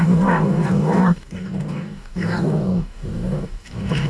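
Tabby cat growling as it bites and eats, a low wavering growl in long stretches with smacking chews through it. It breaks off twice, briefly.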